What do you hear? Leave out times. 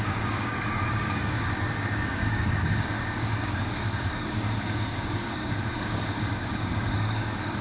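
Engine of a yellow SŽDC rail maintenance vehicle idling with a steady low hum.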